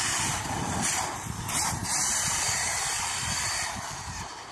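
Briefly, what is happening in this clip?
Brushless electric motor of a Hobao Hyper 7 Pro RC buggy whining under repeated bursts of throttle, rising and falling.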